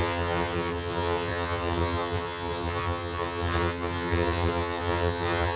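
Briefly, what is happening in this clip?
A car driving slowly, with a steady low rumble of engine and tyres and a faint steady hum.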